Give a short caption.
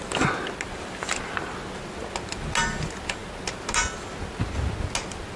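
Sharp metallic clicks from a rifle's bipod leg being adjusted while the rifle is handled.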